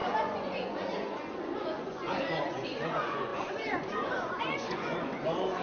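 Crowd of visitors talking at once: indistinct overlapping chatter, with some higher voices rising and falling about two-thirds of the way through.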